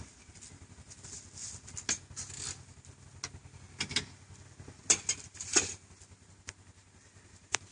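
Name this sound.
utility vehicle engine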